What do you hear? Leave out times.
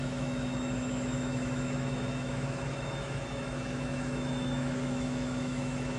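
Steady electrical hum over a faint even hiss.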